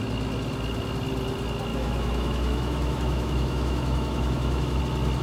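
Heavy engines idling steadily: a low, even drone with a faint, steady high tone above it.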